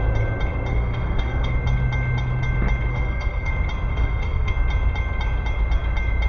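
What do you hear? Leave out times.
Approaching train: a steady low rumble from its locomotive.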